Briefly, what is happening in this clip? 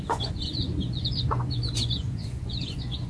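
A brood of chicks peeping continuously in high, overlapping cheeps, with the Cheonggye mother hen clucking low a couple of times. Scattered sharp ticks run through it.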